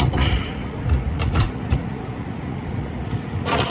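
Plastic parts of a Transformers Rhinox action figure and its gun accessory clicking and rattling lightly as the gun is pressed into the figure's hand: a handful of short clicks scattered through.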